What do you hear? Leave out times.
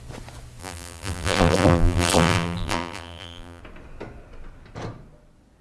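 An interior door being moved and knocked.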